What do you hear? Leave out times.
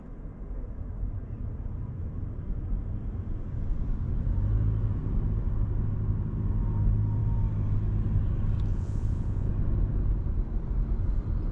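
Car driving along a road.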